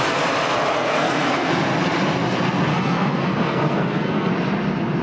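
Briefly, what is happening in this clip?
Kawasaki T-4 jet trainers flying over in a four-ship formation, their twin turbofan engines making loud, steady jet noise whose pitch falls as they pass.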